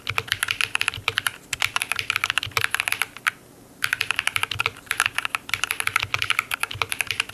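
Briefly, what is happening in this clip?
Continuous touch typing on a Drop CTRL mechanical keyboard fitted with Drop + Invyr Holy Panda tactile switches and DCX doubleshot ABS keycaps. Quick runs of keystrokes are broken by short pauses.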